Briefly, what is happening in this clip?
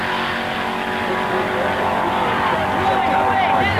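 Drag race cars, a dragster among them, launching from the starting line at full throttle and running down the strip.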